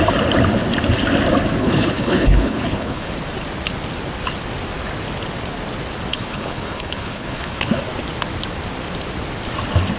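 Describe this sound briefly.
Muffled water sloshing and bubbling around an underwater action camera's housing.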